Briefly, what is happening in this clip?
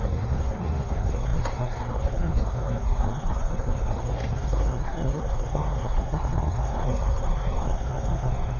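A steady, high-pitched insect drone over a constant low rumble.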